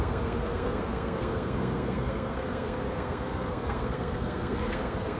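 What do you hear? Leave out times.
Steady buzzing hum of a honeybee colony, with many bees flying over and around an open hive. The colony has just been shaken onto fresh frames in a shook swarm, and its disturbed flying bees are still in the air.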